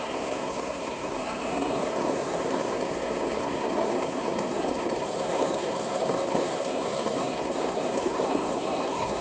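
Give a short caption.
Optimus Polaris stove burner running steadily on propane, with a steak sizzling in the frying pan on top.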